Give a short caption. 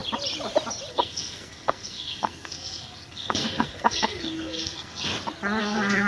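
Chickens clucking and calling as they forage.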